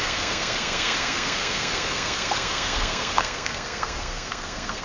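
Steady outdoor ambient hiss by open water, easing a little about three seconds in, with a few faint short ticks after that.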